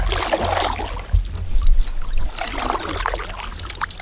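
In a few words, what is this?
kayak paddle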